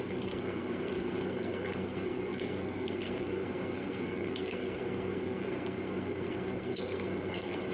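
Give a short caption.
Fried chicken being eaten by hand: faint wet chewing and lip-smacking with small scattered clicks as meat is torn off the bone, over a steady low hum.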